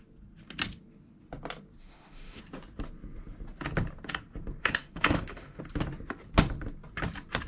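Irregular light clicks and taps of hands handling the open aluminium Mac mini case and its internal parts, sparse at first and coming thicker from about two and a half seconds in.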